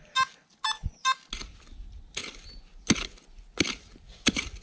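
A metal detector gives four short, evenly pitched beeps over a buried metal target. Then a digging tool strikes into the ground about every 0.7 s, digging the target out.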